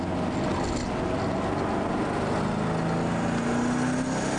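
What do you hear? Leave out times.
The air-cooled turbocharged flat-six of a 1979 Porsche 930 Turbo at full track pace, heard from inside the cabin.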